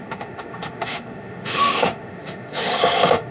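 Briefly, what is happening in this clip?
Cordless drill driving a screw into a wooden board in short trigger pulls.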